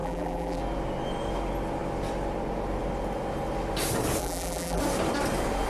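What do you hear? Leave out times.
Steady hum inside a stopped SMRT C651 Siemens train car.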